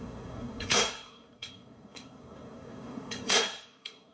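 Smith & Wesson M&P R8 6mm airsoft BB revolver fired twice, about two and a half seconds apart, each a sharp pop with a short ring after it. A few faint clicks come between the shots.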